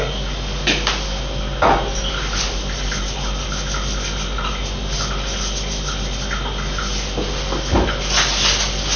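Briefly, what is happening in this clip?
Handheld spice shakers shaken over food.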